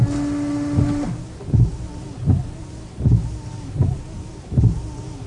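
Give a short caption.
Lynk & Co 03's windscreen wipers switched on.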